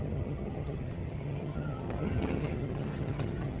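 Steady low hum of running machinery, with faint voices in the background about halfway through.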